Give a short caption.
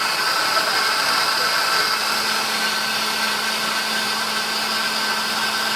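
Countertop blender running on its liquefy setting, puréeing cashews and water into a smooth sauce: a loud, steady motor whine over a low hum.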